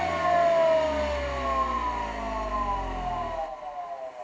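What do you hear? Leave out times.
Centrifugal juicer's motor running with a steady whine.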